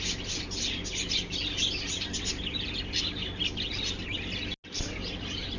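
A flock of cockatiels chirping continuously, many short overlapping chirps at once, over a steady low hum; the sound cuts out for an instant about four and a half seconds in.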